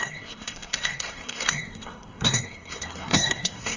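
Hard metal and plastic gear clinking as it is handled and set down: about six sharp clinks with a brief ringing tone, and a couple of duller knocks, over a low steady hum.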